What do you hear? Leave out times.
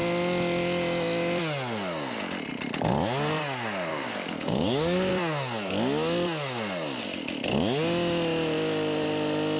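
Stihl Farm Boss two-stroke chainsaw running, freshly cold-started.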